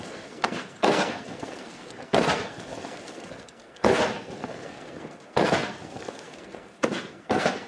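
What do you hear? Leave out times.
Bright Star Goliath 84-shot barrage firework cake firing.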